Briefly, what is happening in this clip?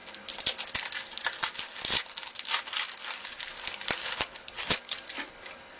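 A trading-card pack's wrapper being torn open and crinkled by hand.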